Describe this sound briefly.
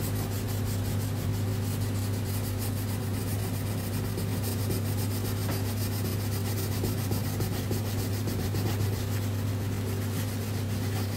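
Felt-tip marker rubbing and tapping on paper as a bonnet is coloured in, a faint run of small scratchy strokes, over a steady low electrical hum.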